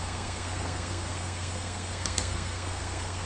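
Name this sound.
computer mouse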